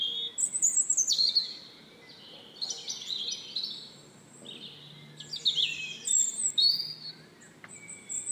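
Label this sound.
songbird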